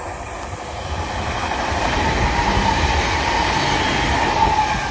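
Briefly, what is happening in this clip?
Västtåg electric passenger train passing through a station.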